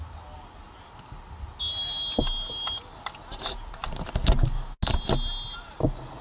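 A referee's whistle gives a steady blast about a second long, then a shorter blast of about half a second after a few sharp knocks; the loudest knock comes just before the second blast. The second blast comes as a player stands ready at the baseline, the whistle that signals the serve.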